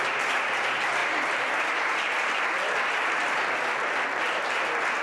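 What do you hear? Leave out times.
A roomful of people applauding, a dense, steady clapping that starts suddenly and keeps on without letting up.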